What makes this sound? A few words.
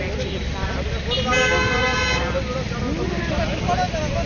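vehicle horn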